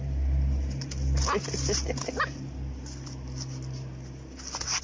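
A puppy gives a few short, high-pitched cries about one and a half to two and a half seconds in, over a low steady rumble.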